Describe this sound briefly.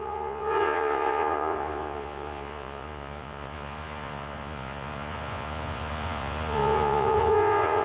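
Amtrak Downeaster's GE Genesis diesel locomotive sounding its horn in two blasts.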